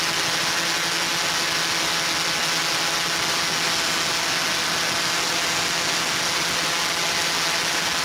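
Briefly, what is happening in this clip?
Multirotor drone's motors and propellers humming steadily at a constant pitch, an even whine with hiss and no change in speed.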